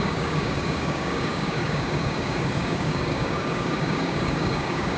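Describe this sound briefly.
Steady whir and hum of a running textile tenter frame (a 'ram') and its fans.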